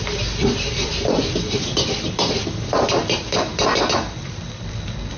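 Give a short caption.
A gas wok burner runs with a steady low rush. Three bouts of a metal ladle scraping and knocking against an iron wok break in as egg fried rice is stir-fried.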